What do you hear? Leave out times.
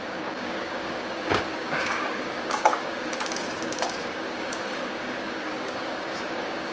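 Hand work in a car's engine bay at the number three spark plug and ignition coil: scattered sharp clicks and small knocks of tools and parts.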